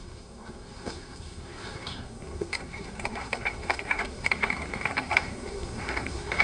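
Small metallic clicks and ticks of a steel bolt being unscrewed by hand from a feed port in a 200-4R transmission center support and set down, with one sharp click at the start and the ticking busier in the second half.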